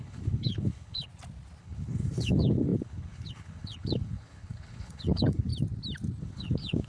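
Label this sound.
wire handling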